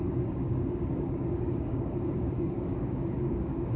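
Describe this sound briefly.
Jet airliner's turbofan engines running, heard inside the cabin as a loud, steady low drone.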